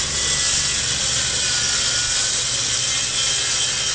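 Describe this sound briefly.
Makita corded circular saw running and ripping lengthwise through a weathered reclaimed board: a continuous high, hissing cutting noise over the motor's whine.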